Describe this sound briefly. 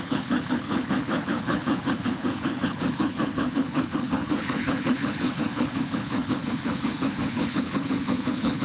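Ja class steam locomotive 1275 working hard as it passes, with fast, even exhaust beats.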